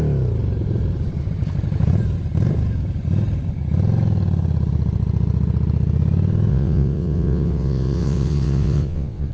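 Motorcycle engine running under way, heard from the seat, its pitch falling and rising with the throttle. It gets louder about three and a half seconds in, holds steady, then eases off near the end.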